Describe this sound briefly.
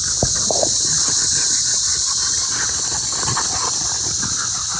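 Dogs at rough play, chasing and wrestling on grass: a 10-week-old Belgian Malinois–Dutch Shepherd cross puppy with older dogs. Their play noises rise in a few louder moments.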